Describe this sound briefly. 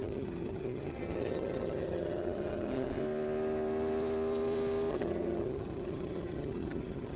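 Sport motorcycle engine running hard at speed, heard from the rider's helmet camera with wind rushing past.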